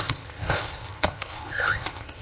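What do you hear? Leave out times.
Sliding paper trimmer cutting a strip off a paper card.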